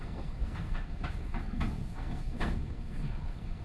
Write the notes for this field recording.
from Taichung Station to Wuri Station, Zoom H4n+ Soundman OKM II